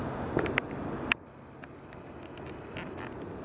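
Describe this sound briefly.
Distant fireworks bursting with scattered sharp pops and bangs over a steady outdoor rumble.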